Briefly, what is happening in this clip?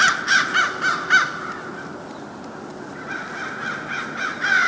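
An animal calling: rapid, repeated high calls in two long runs.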